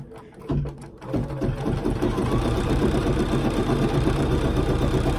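Bernina 790 Plus embroidery machine stitching an appliqué design. After a few light clicks it starts up about a second in and runs at a steady, fast stitching rhythm.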